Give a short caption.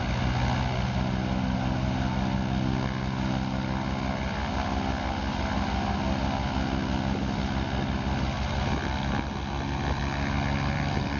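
Antonov An-2 biplane's nine-cylinder radial engine running on the ground at low power with its propeller turning.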